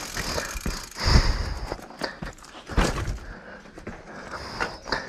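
Footsteps on a dirt trail with scattered knocks and clicks from an NS Fuzz 29 mountain bike being handled while stationary. Two heavier thumps come about one and three seconds in.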